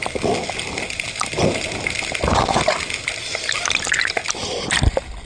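Underwater water noise picked up through a camera housing: irregular gurgling and trickling, scattered sharp clicks, and a few louder splashy bursts, the loudest about halfway through.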